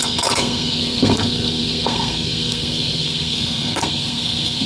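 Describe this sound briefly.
Scattered light metal clinks and knocks, a quick cluster of them early and single ones later, as a metal mess-kit pot, its stove windscreen and a knife blade are handled. Under them runs a steady high chirring of insects.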